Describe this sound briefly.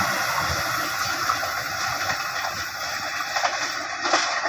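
Passenger train passing close by at speed: the locomotive's engine rises as it comes past.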